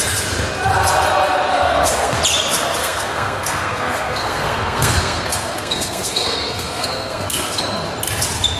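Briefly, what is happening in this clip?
Fencing bout in a large echoing hall.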